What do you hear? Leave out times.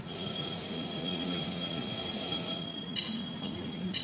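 Bell-like metallic chimes.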